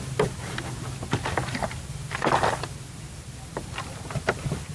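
Plastic bottles and containers being handled: scattered light clicks and knocks, with one sharper knock about halfway through.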